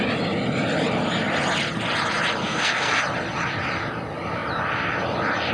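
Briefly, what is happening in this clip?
Electric ducted-fan RC jet in flight, its fan giving a loud, steady rushing whine whose pitch sweeps up and down as it passes to and fro overhead.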